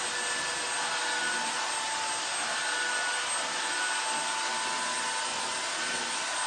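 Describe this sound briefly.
Handheld electric sander running steadily as it sands a wooden plank floor: an even hiss of abrasive on wood with a faint motor whine over it.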